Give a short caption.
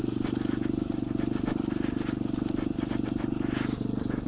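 Trailmaster TM29 pit bike's 125cc single-cylinder four-stroke engine running at a steady speed, with scattered light clicks and knocks over it.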